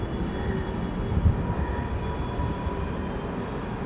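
Steady rumbling background noise with a faint high hum running through it.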